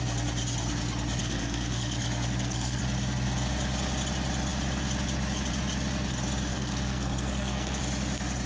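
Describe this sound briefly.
Farm tractor's diesel engine running under load, heard from inside the cab while it pulls a loaded trailer.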